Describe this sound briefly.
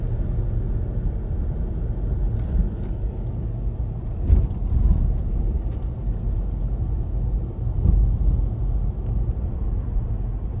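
Land Rover LR4 on an off-road trail.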